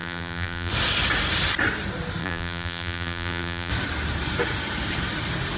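A cloth rubbing along the steel trailer frame and the edge of a panel as they are wiped clean, with a brief rustling hiss about half a second in and a few light knocks, over a steady low hum.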